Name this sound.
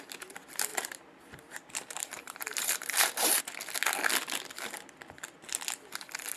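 card pack wrapper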